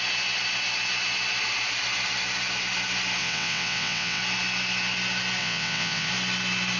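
A 15 mm-throw dual-action polisher running steadily with a Eurofiber pad and Sonax CutMax compound, cutting a test spot on car paint: a constant high whine over a lower hum.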